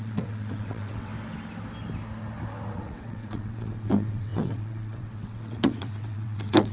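Steady low hum of a running motor, with a few short knocks in the second half.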